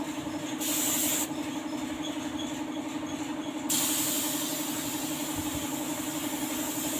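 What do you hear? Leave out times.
Gravity-feed paint spray gun hissing as it sprays a car's body panels.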